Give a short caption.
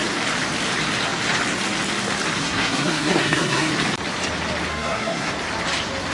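Indistinct voices of people talking nearby, no clear words, over a steady hissing background noise.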